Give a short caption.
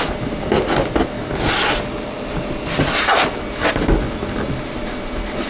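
Furniture panel scraping and rubbing as it is pushed down into the grooves of a small cabinet, in several short scrapes, with a few light knocks of panel against panel.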